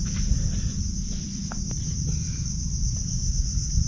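Steady high-pitched drone of insects in shoreline trees, with a low rumble underneath and a couple of faint ticks a little before the middle.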